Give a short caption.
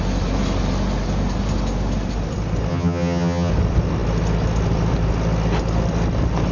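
Engine of an open 1944–45 military vehicle running steadily on the road, with wind rushing on the microphone.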